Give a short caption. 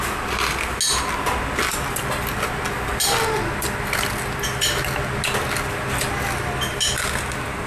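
Chewing of a mouthful of crispy fried food, with scattered sharp clicks and taps of chopsticks against a metal tray and dishes.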